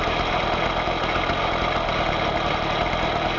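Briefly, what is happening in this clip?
Small air-cooled single-cylinder engine of a 1901 Indian Camelback replica motorcycle running steadily as the bike rides, heard close up from a camera on the bike.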